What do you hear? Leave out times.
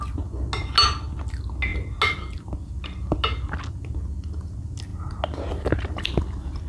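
Close-miked mouth sounds of a person chewing a soft, milk-soaked chocolate cake: scattered sharp wet clicks and smacks.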